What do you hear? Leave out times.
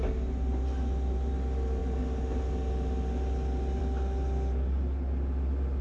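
A few sharp knocks.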